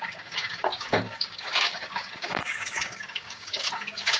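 Irregular clicks and knocks of hard plastic parts and tubing being handled, as a water purifier unit is fitted and its RO tubing routed.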